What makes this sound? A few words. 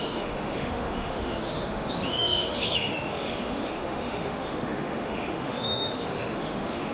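songbird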